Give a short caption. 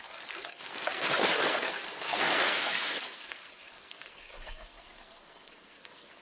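Water splashing and streaming off a man as he is lifted up out of waist-deep river water after being immersed for baptism.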